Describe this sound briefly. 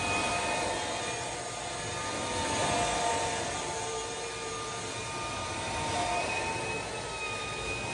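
Steady rushing roar of carpet-extraction vacuum suction drawing air and water up through a VANTOOL Hybrid Glide cleaning wand as it is stroked across carpet. A faint whistle wavers in pitch, and the level swells and eases with the strokes.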